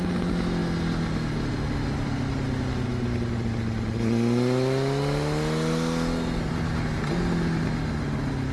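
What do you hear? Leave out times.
Yamaha R1 sport bike's inline-four engine through a Shark aftermarket exhaust, heard from the rider's seat while riding. The engine note climbs as it accelerates and falls back several times.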